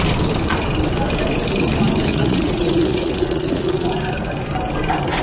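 Outdoor city ambience: a steady low rumble, with a faint even drone through the middle and a few light clicks.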